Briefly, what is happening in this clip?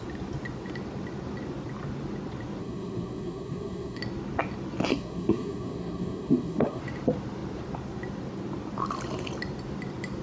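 A person slowly drinking icy salt water from a glass.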